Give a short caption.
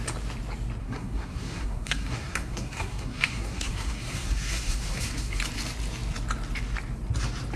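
Close-miked chewing of a mouthful of garlic guajillo steak bowl: wet mouth clicks and small crunches scattered throughout, over a steady low hum.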